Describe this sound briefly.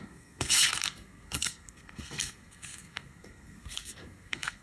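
Small circuit boards and a blue plastic frame handled and set down on a work surface: scattered light clicks and taps.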